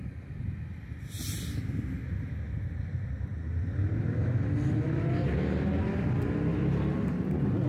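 A car's engine accelerating across a railroad crossing, its pitch climbing over the last few seconds, over a steady low rumble. A sharp click comes near the end.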